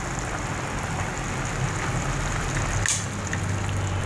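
Pot of chicken tinola boiling, a steady bubbling hiss of broth. A single sharp click about two and a half seconds in.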